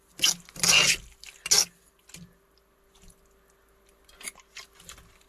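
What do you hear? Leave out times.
Chunky salsa being mashed and scraped in a stone molcajete.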